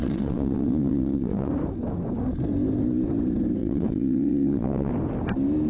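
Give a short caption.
Dirt bike engine revving up and down again and again as it is ridden along a trail, the pitch rising and falling with the throttle.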